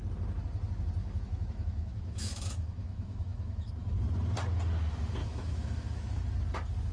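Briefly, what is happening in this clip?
Inside a moving Volkswagen bay-window bus.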